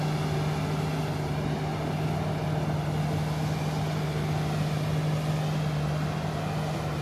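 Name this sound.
tractor engine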